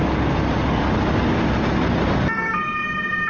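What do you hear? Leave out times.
Road traffic from a passing police convoy: vehicle engines and tyre noise.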